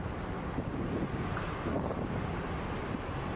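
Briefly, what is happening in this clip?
Wind buffeting the microphone outdoors, a steady rushing rumble with a few faint clicks.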